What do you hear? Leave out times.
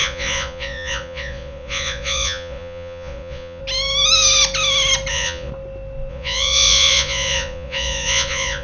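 Juvenile long-tailed shrike giving repeated begging calls, gaping with wings fluttering.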